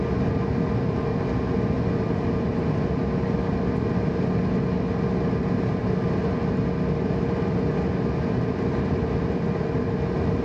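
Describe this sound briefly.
Inside the cabin of a Bombardier CRJ700NG jet at taxi power: the rear-mounted turbofan engines run at a steady hum with several fixed tones over an even rush. It stays level, with no spool-up yet.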